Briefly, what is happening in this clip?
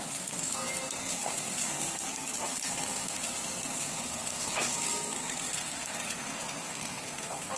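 Wagyu sizzling steadily on a tabletop charcoal grill, with a few sharp clinks of metal tongs against a ceramic sauce dish.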